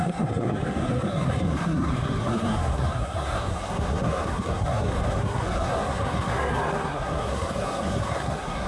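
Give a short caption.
SONGBIRD VTOL drone flying past, its propellers giving a steady drone over a noisy rumble.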